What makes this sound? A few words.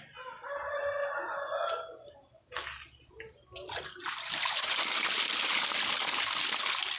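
water pouring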